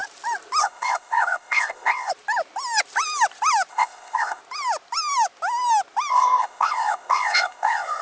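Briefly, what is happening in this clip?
Very young puppy crying.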